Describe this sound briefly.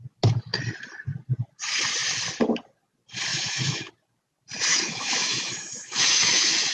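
A person blowing hard through a drinking straw to push wet acrylic paint across a canvas.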